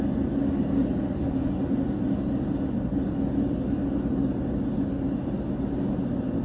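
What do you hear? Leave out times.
SOWTECH CM6811 steam espresso machine running steadily as it heats up: a low, even rumble.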